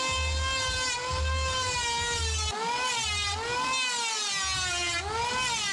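Electric hand planer running with a steady high whine, its pitch sagging and recovering several times, most noticeably around the middle and near the end, as the blades bite into the wooden board.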